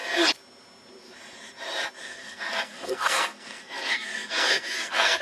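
Backwards-played audio of a boy's hard breathing and vocal noises: rough hissing swells, one loud one at the start, then a quieter stretch, then more frequent swells growing louder toward the end.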